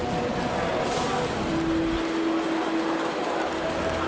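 Airport terminal background hubbub: indistinct voices over steady noise, with a short steady hum in the middle.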